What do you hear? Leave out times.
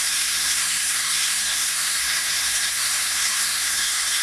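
CNC plasma cutting torch on a 200 A plasma power supply cutting metal plate.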